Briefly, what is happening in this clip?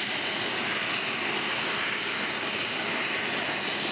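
Boeing 737-300's CFM56 turbofan engines running steadily at idle, a loud whine and hiss.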